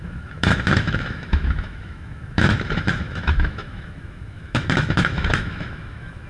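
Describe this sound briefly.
Aerial firework shells bursting in a steady rhythm.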